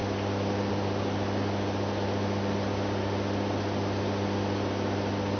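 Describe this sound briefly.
Small water pump running steadily, feeding couplant water through a tube onto the test part: a constant low electrical hum with a hiss.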